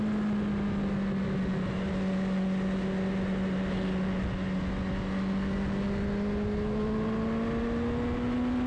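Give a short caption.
Suzuki Bandit 650's inline-four engine running through a Black Widow aftermarket exhaust while riding, heard onboard with wind rush.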